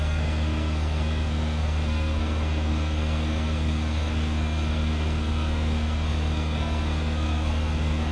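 Single-engine piston airplane's engine and propeller running at a steady cruise, heard as a loud, unchanging low drone inside the cabin.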